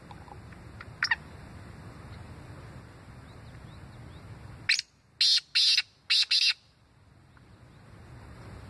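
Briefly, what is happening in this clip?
Black francolin calling.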